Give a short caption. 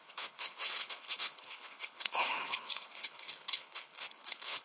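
Light clicks and ticks.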